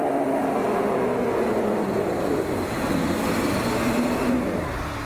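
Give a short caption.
Mitsubishi Pajero Sport engine revving under load, its pitch rising and falling as the tyres spin and claw up a snowy slope.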